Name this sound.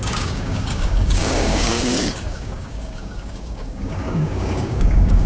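lion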